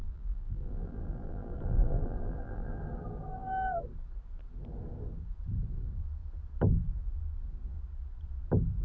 Utena, Lithuania, breathing singing tree
Windy evening. Amazingly singing, moaning tree. A pair contact microphones.